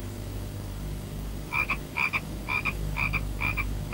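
Frog calling: a run of short croaks, about two a second, each a quick double note, starting a little under two seconds in.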